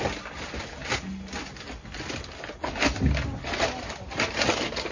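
Rustling and crinkling of a feed bag being handled, with scattered small knocks.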